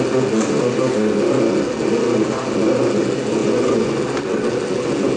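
MakerBot Cupcake CNC 3D printer's stepper motors running while it prints: a steady mechanical buzz of quickly shifting tones.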